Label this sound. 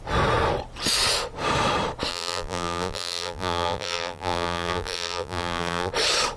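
noodle slurping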